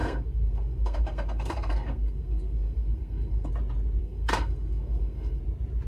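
Scattered clicks and light knocks of small jars being rummaged through while digging for Inka Gold paste, with a cluster about a second in and a sharp knock about four and a half seconds in, over a low steady hum.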